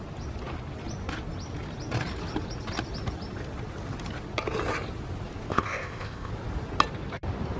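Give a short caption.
Squid cooking in a clay pot over a wood fire, with a steady hiss.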